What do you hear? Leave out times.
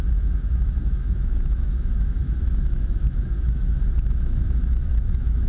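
Steady low rumble inside an automatic car wash bay, without a break or change.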